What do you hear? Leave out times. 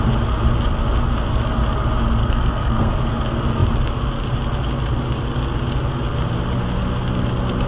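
Car driving at highway speed in the rain, heard from inside the cabin: a steady low road and engine rumble with the hiss of tyres on the wet pavement.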